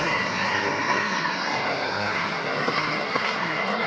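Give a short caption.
Powered paraglider's engine passing overhead.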